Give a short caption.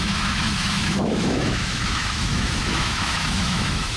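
Skis sliding and scraping fast over snow with wind rushing across the microphone.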